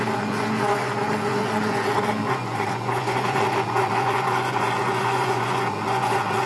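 Small kitchen blender running steadily at one speed, its motor giving a constant whir and hum as it churns a liquid milk-and-condensed-milk pudding mix.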